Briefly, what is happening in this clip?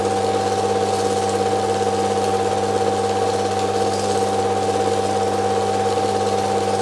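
Film projector running: a steady motor hum and mechanism whir that stays the same throughout.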